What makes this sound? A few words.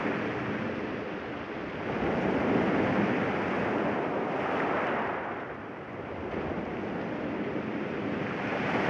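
waves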